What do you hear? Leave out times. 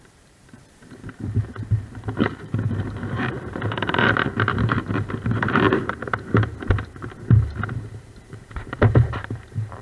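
Handling noise from the handlebar-mounted action camera as it is moved: irregular rubbing, rumbling and clicking knocks on the camera and its mount.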